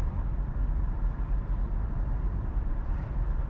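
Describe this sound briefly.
A car driving, with a steady low rumble of road and engine noise.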